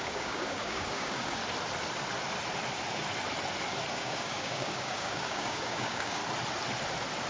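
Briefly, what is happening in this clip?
Small mountain stream rushing over rocks and down little cascades.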